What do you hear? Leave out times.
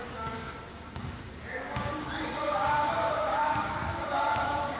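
Basketball dribbled on a hardwood gym floor, giving a few sharp bounces.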